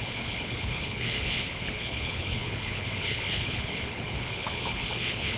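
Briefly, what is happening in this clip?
Crickets and other night insects calling together.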